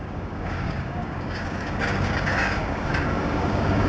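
A Mitsubishi Fuso light truck driving past close by, its engine and tyre noise growing louder as it nears and loudest near the end, over a steady low rumble.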